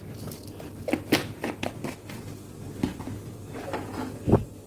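Cumin seeds crackling in hot oil in a steel pressure cooker for a tempering: irregular small pops and crackles, with one louder knock about four seconds in.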